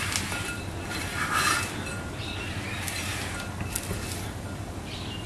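Silicone spatula scraping and folding sticky, wet bread dough around a glass mixing bowl, with soft squelchy scrapes and a couple of light clicks against the glass.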